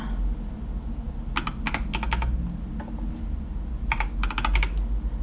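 Typing on a computer keyboard in two short bursts of keystrokes, one about one and a half seconds in and another about four seconds in.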